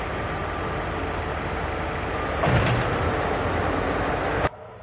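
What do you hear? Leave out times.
ÖBB class 2070 diesel-hydraulic shunting locomotive running steadily as it moves past with a coach in tow.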